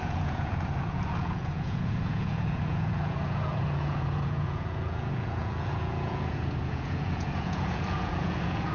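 Engines of a pack of figure-8 train race cars running together around the track in a steady, heavy drone, swelling slightly as the cars pass.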